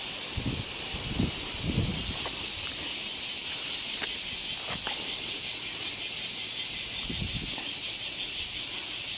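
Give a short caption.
Steady high-pitched insect chorus throughout.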